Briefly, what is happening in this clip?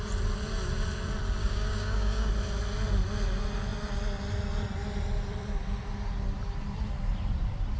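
Small quadcopter drone (DJI Mini 3 Pro) hovering and flying, its propellers giving a steady buzzing whine that drifts slightly in pitch, over heavy wind rumble on the microphone.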